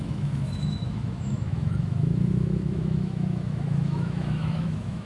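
A motor vehicle's engine running close by: a low, steady hum that swells about two seconds in and fades near the end.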